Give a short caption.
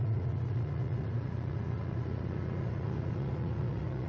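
ATV engine running at a steady speed while riding, a loud, even low drone with no break.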